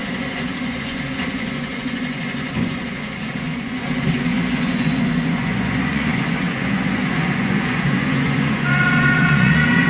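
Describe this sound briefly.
Fire trucks' diesel engines running as the vehicles pull out of the station and drive off, a steady low rumble that slowly grows louder.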